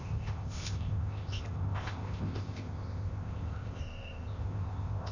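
Outdoor background: a steady low hum with scattered short, sharp ticks and one brief high chirp about three and a half seconds in.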